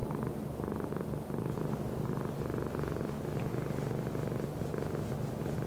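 A domestic cat purring steadily while being stroked, the purr swelling and easing with each breath, about once a second.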